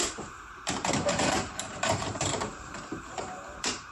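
Irregular run of light mechanical clicks and clacks, busiest about a second in and ending with one sharp click near the end, over a faint steady whine.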